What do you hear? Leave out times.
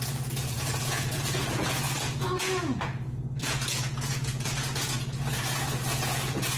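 Scattered clicks, knocks and rustles of jars and packages being moved about in an open refrigerator.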